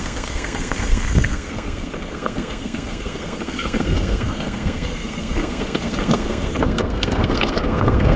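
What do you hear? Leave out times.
Wind rushing over the microphone of a mountain bike riding along a dirt and rock singletrack, with small clicks and rattles from the bike and trail.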